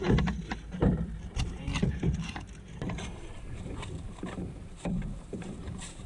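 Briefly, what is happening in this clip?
Footsteps and the knocking and rubbing of a Wenonah Prism ultralight solo canoe as it is carried along a portage trail, over a steady low rumble.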